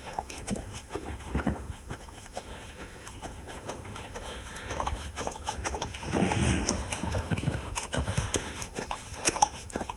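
French bulldog puppy licking ice cream on a stick: faint, wet smacking and lapping clicks, with a louder stretch a little past halfway.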